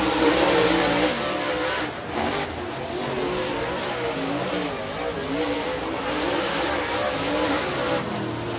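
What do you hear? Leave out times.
Dirt super late model race cars' V8 engines running at speed on a dirt oval during qualifying laps, the engine note steadily rising and falling.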